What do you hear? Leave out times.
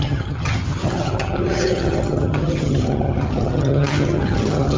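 Eating by hand: fingers squishing and mixing rice and curry on a stainless steel tray, with many small scattered clicks and chewing.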